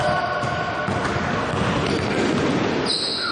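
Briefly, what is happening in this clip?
Basketball play on an indoor court: the ball bouncing and sneakers squeaking on the floor. The squeaks come as short held tones.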